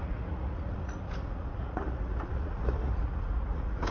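Low, steady rumble of street and vehicle noise, with a few light knocks and a sharper clink just after four seconds in.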